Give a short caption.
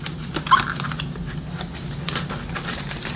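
Plastic wrapping on a sealed box of trading cards crinkling and tearing as it is unwrapped and opened, with scattered sharp snaps.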